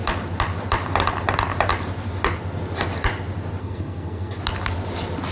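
A metal spoon clicking against a small glass bowl as sauce is stirred and scooped: a run of light, irregular clicks that thin out in the second half.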